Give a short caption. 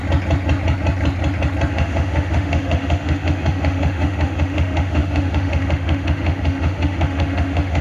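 Thai fishing boat's engine running steadily at low speed with a rapid, even chugging beat and a steady hum.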